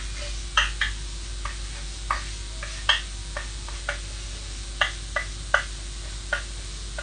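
Chalk clicking and tapping against a chalkboard while words are being written: faint, irregular clicks, several a second at times.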